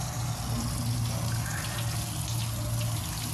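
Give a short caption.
Water spraying from a hose wand into a pickup truck's wheel well, hissing against the metal and the tyre, over a steady low hum.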